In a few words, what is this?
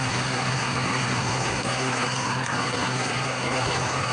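engine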